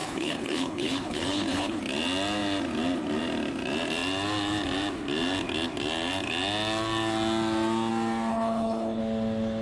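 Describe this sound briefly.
Radio-controlled aerobatic model airplane's engine and propeller running at high revs, a loud continuous buzz whose pitch rises and falls as the plane throttles and manoeuvres.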